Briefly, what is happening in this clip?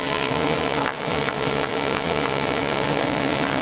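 Fİ.8 HTYA-6 hydraulic board edger running and sawing the bark edges off boards fed through it one after another: a loud, continuous sawing noise over a steady machine whine that fades and returns several times as the cut changes.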